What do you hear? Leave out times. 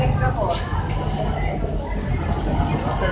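Steady low machinery hum in a factory, with people talking in the background.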